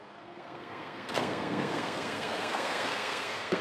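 A diver drops from the diving tower into the pool with a big splash about a second in, followed by a couple of seconds of water splashing and churning as the pool settles.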